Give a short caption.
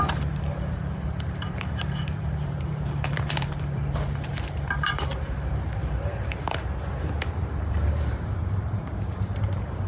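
Handling noise: a few sharp clicks and taps as a circuit board, loudspeaker and wires are picked up and set down on a concrete ledge.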